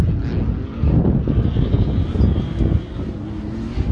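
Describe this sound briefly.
Off-road race trucks' engines running hard as they race past on a dirt course, with wind buffeting the microphone.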